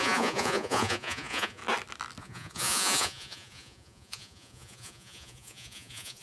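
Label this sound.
slime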